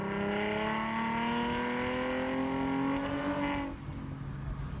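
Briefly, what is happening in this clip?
2015 Ford Mustang's 3.7-litre V6 through a Roush axle-back exhaust and X-pipe, heard from inside the cabin as the car accelerates. The engine note climbs steadily, drops sharply at each upshift, and climbs again, over several pulls through the gears.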